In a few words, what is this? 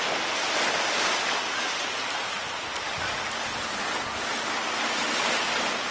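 river water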